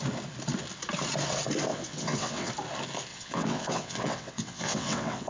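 Wooden spoon stirring rice, sausage and vegetables in a pot, scraping and knocking against the pan at irregular moments, over a faint sizzle of the mixture frying in oil.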